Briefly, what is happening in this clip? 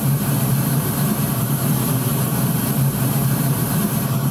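Pink-noise test signal played through a mid-high loudspeaker for a measurement-microphone transfer function: a loud, steady rushing noise, heaviest in the low-mids.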